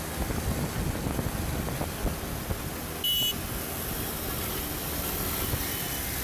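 Small moped engines running on the beach, with an uneven low rumble of wind on the microphone, and one short high-pitched tone a little over halfway through.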